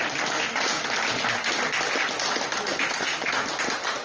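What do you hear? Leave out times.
An audience applauding, a dense run of many hands clapping at once.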